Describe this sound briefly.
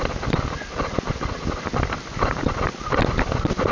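Hooves of two trotters in harness on a dusty dirt track.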